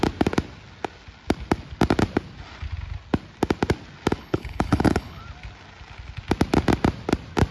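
Aerial fireworks going off in rapid volleys: many sharp bangs from shells bursting and launching, in quick clusters with a short lull about five and a half seconds in.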